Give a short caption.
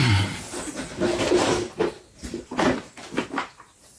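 Battery-pack parts being handled on a workbench.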